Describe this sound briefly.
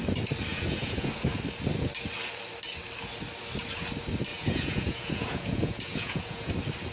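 A long steel spatula stirring and scraping a ground paste frying in ghee and mustard oil in an iron kadhai. It makes repeated metal-on-metal clinks and scrapes against the pan over a continuous sizzle, with a steady low rumble underneath.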